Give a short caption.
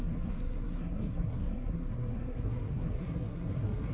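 Cat 963K track loader's diesel engine running steadily under work, with a few sharp metallic clanks from the machine scattered through it.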